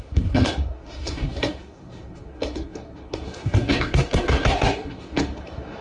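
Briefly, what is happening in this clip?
Sharp plastic clicks and knocks from a white double socket faceplate being pressed onto its wall box and fastened with a screwdriver.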